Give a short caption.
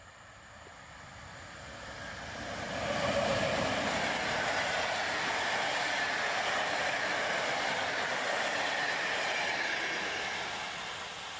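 EP07 electric locomotive hauling passenger coaches approaches and passes at speed.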